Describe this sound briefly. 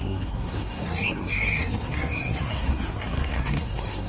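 Small birds singing outdoors.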